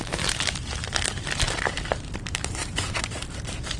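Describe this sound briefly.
White plastic shipping mailers crinkling and rustling as they are handled, an irregular run of crackles throughout.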